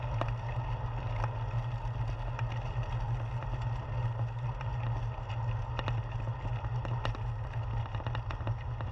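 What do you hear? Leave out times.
Steady low rumble and road noise of a bicycle rolling over a brick-paved street, carried through the handlebar into the mounted camera.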